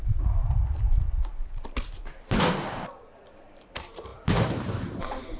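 Two sharp thuds about two seconds apart from a 4 kg throwing ball in overhead power throws, each ringing on in the echo of a large indoor hall.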